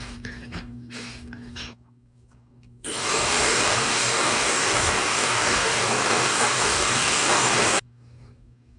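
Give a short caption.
Small handling sounds: taps, clicks and rustling as objects are picked up and packed into a cloth bag.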